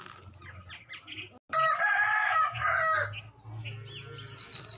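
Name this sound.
chicken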